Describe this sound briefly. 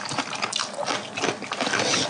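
Two people chewing and biting food close to clip-on microphones: irregular crunching and wet mouth sounds as they eat spicy braised cod head and kimchi.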